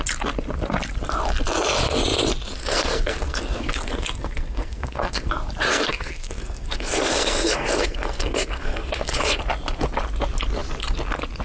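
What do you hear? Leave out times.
Close-miked eating sounds: repeated bites, crunches and wet chewing of braised food, including a glazed pork trotter and raw garlic cloves.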